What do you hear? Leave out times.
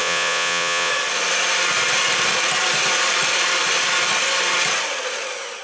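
Electric hand mixer running steadily, its beaters whisking egg yolks and sugar in a glass bowl.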